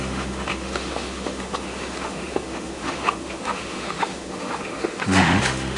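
A man biting into a smoked, glazed pork rib and chewing it: faint, scattered wet clicks of chewing, with a louder moment about five seconds in.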